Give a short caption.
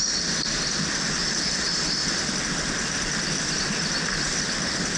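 Swamp ambience.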